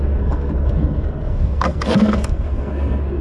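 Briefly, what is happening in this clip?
Wind buffeting the microphone over a low steady hum.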